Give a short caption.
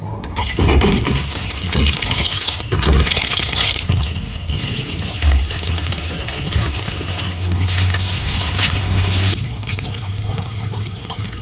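Water running from an outdoor tap into a metal bowl as vegetables are washed by hand under it.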